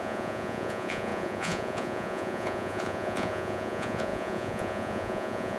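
A few light, sharp clicks of a screwdriver and a small screw being handled while an optical drive is screwed into a small computer case. Under them runs a steady hum.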